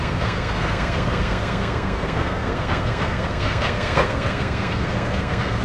Steinbruch Steeden, Deutschland - lime stone quarry ambience, stone shredder
lime stone quarry ambience, sound of stone shredder at work
(Sony PCM D50, Primo EM272)
Hessen, Deutschland, 7 February